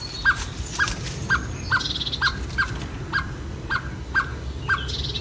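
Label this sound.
bird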